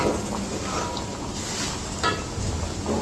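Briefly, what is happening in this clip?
Slotted metal spoon clinking and scraping against a metal kadhai as fried pieces are lifted out of the hot oil, a dozen or so scattered clinks with a short ring.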